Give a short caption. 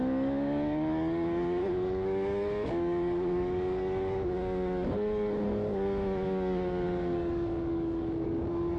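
Sport motorcycle engine running hard at high revs, its note climbing and falling with the throttle, with a few quick breaks in pitch, over a steady rush of wind.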